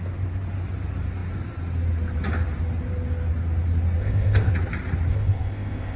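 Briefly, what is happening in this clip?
Outdoor ambience: a steady, fluctuating low rumble with a faint steady hum, and a few brief faint sounds scattered through it.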